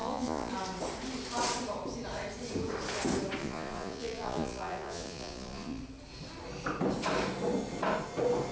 Gesundheitszentrum Bergmannstr. - warteraum / waiting room
03.03.2009 11:00 wartezimmer beim kinderarzt / pediatrist waiting room
Berlin, Deutschland, 3 March 2009